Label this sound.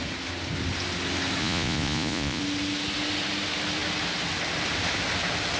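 rain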